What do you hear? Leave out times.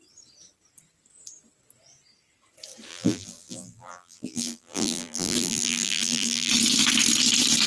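A steady stream of liquid splashing down.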